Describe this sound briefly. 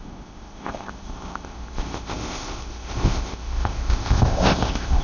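Handling noise from a small microphone pressed against a bare belly.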